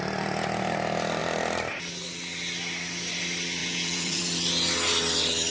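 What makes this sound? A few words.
vehicle engine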